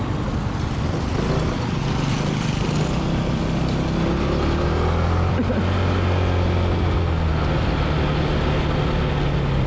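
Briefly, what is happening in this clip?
A motor vehicle engine running steadily over background traffic noise.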